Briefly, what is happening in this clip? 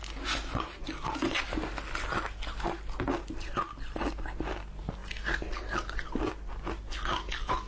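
Close-miked crunching and chewing of matcha shaved ice: a dense, continuous run of small crisp crunches as mouthfuls of ice are bitten and chewed.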